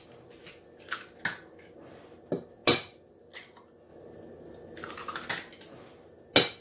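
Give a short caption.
Eggs being tapped and cracked against the rim of a glass mixing bowl: a run of sharp, irregular taps and clicks on glass.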